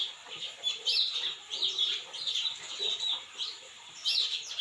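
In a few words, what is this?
sparrow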